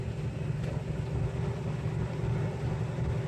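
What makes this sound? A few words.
truck engine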